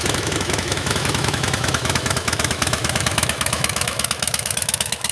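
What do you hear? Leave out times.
2006 Harley-Davidson Softail Night Train's 88-cubic-inch fuel-injected Twin Cam V-twin idling steadily through aftermarket drag-style pipes.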